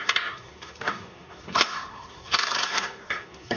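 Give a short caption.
Steel tools clinking and clicking on the bolts of a steel tractor brush guard as they are loosened.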